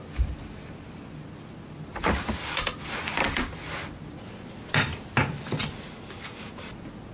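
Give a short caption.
Rigid heddle loom worked by hand: five bursts of clicking, knocking and rubbing from its wooden frame and heddle, separated by short quiet spells.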